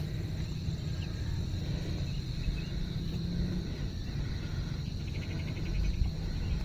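Outdoor hillside ambience: a steady high-pitched insect drone over a low rumble on the microphone, with a short run of rapid chirring about five and a half seconds in.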